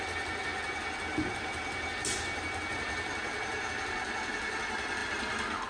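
Graco 390 PC airless paint sprayer's motor and pump running steadily with a faint whine while it pumps water into the hose to pressurize it. Two brief knocks come about one and two seconds in, and the running falls away right at the end.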